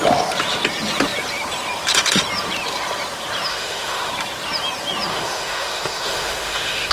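African bush elephant bull browsing in bushes: a sharp snap about a second in and two short crackles a second later as branches break, with a few faint ticks near the end. Small birds chirp throughout.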